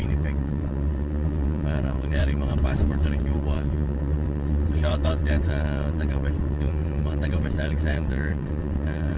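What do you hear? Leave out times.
Steady low road and engine rumble inside a moving car's cabin.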